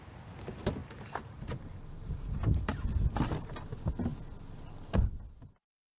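A car door opened by its exterior pull handle with a latch click about a second in, then clattering and rustling as someone climbs into the seat. The door slams shut just past five seconds in, the loudest sound, and everything cuts off abruptly right after.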